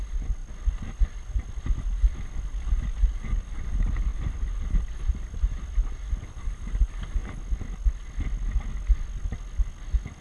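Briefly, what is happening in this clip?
Bicycle ridden up a road climb, heard from a GoPro on the bike: an uneven low rumble of wind buffeting and road vibration on the microphone, with frequent short jolts.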